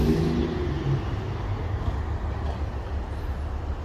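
A low, steady rumble under a faint even background hiss, easing slightly over the few seconds.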